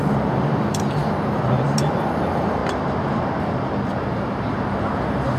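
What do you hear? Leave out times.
Steady outdoor hum like traffic at a golf driving range.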